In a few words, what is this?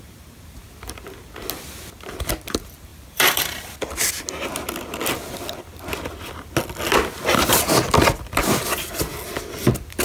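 packing tape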